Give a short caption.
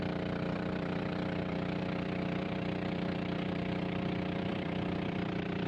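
Small motorboat's engine running steadily at constant speed, with water rushing and splashing along the hull.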